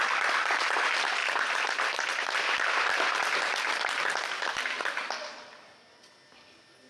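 Audience applauding: a dense burst of clapping that starts suddenly and dies away about five and a half seconds in.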